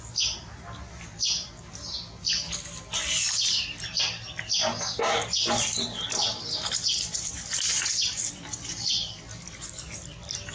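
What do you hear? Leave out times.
Small birds chirping.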